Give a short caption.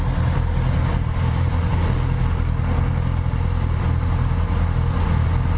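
Motorcycle engine running at steady revs while riding, a constant low engine note with road noise.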